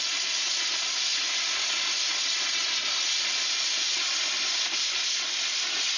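Plasma cutter cutting through galvanized steel pipe: a steady, loud hiss from the torch.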